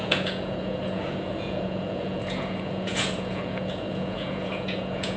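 Eating by hand from a steel plate: wet chewing and the squish of rice being mixed, with the loudest burst right at the start and a few short clicks, over a steady low hum.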